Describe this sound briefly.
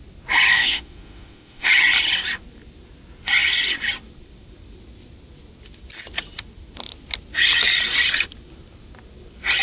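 An angler fighting a hooked fish on a bent spinning rod and reel.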